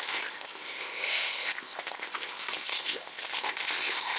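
Water splashing and sloshing at the surface close in, with several sharp splashes, as a large hooked bass thrashes while being played in to be landed.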